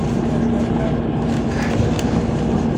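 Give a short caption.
Cabin sound of a MAZ 203 city bus on the move: the diesel engine drones loudly.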